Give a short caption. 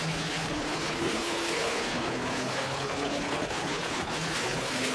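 Racing touring cars' engines running hard at speed, their notes rising and falling in steps through the gears.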